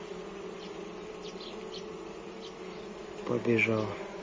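Steady hum of a honeybee swarm crowded on a comb frame, holding one low pitch.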